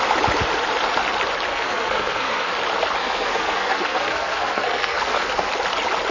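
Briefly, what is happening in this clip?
Steady rushing, splashing water of a pool's raised spa spilling over into the pool.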